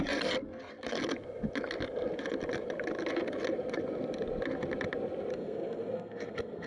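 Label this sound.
fishing gear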